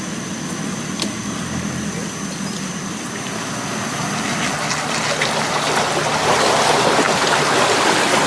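A bass boat being hauled out of the water up a launch ramp on its trailer: a steady engine hum under the rush of water running off the hull, the rushing growing louder about halfway through.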